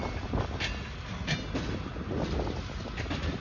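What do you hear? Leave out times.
Freight train of open gondola cars rolling past close by: a steady low rumble from the cars, with wheels clicking sharply over the rail joints.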